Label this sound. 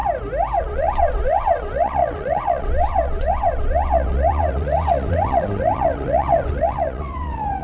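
siren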